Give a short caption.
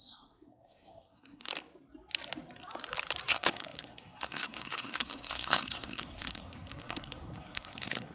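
A macaque handling and tearing at a crinkly plastic snack packet.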